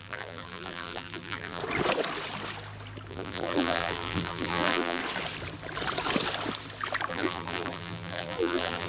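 Paddle strokes in canal water from an inflatable canoe, a swell of splashing and trickling every couple of seconds as the blade dips and drips, over a low steady hum.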